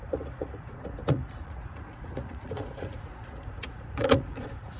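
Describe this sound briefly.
Small plastic clicks and rustling of a capacity adapter plug and wiring being handled and pushed onto an air conditioner's indoor circuit board, with a few sharper clicks.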